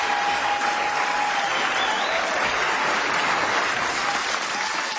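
Audience applauding steadily, a dense even clapping, with a single long held tone above it for the first couple of seconds.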